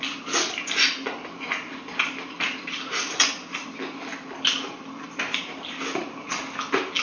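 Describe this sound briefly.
Close-miked eating sounds: irregular wet chewing, lip smacks and finger-licking clicks from eating a deep-fried stick crusted in Flamin' Hot Cheetos, over a steady low hum.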